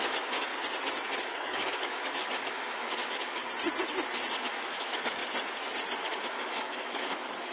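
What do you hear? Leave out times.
Commercial multi-head embroidery machines (Tajima) stitching.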